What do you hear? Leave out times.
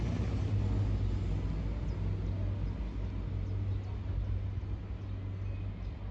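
Arriva Alstom Coradia LINT 41 diesel multiple unit pulling away: a steady low engine drone and rail noise fading as it recedes down the track.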